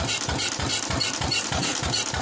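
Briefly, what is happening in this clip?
1918 Stover Type W throttle-governed kerosene engine running smoothly at a steady speed, its firing strokes coming as an even, regular beat of sharp exhaust knocks.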